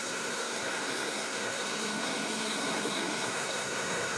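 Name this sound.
bench grinder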